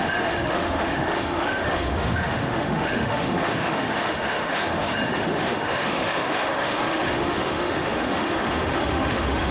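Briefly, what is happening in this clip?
Canadian National freight train passing: the diesel locomotives' low rumble.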